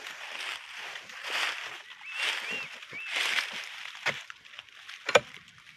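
Footsteps rustling through dry grass and palm fronds, coming in swells about once a second. There are a few faint short chirps in the middle and a couple of sharp snaps or knocks near the end.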